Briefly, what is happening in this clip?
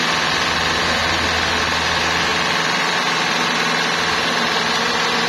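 Toyota Camry hybrid's freshly fitted replacement 2.5-litre four-cylinder engine idling steadily. It runs smoothly after the original engine was wrecked by water ingestion that broke its connecting rods.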